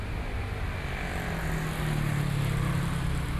Sec., Jianguo N. Rd., Zhongshan Dist. - on the Road
Environmental sounds, Walking on the road, Motorcycle sound, Traffic Sound, Binaural recordings, Zoom H4n+ Soundman OKM II